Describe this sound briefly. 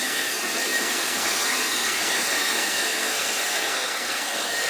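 Black & Decker BV2500 corded electric leaf blower running steadily, a loud rushing air noise over a steady motor whine.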